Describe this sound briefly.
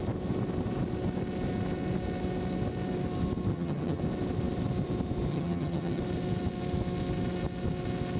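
Radio-controlled model plane's motor and propeller running at a steady pitch in flight, with wind rushing over the onboard microphone.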